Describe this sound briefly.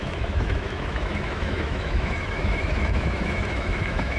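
Mountain bikes rolling along a dirt trail: a steady rush of tyre and wind noise with a low rumble underneath, and a faint high whine that comes and goes.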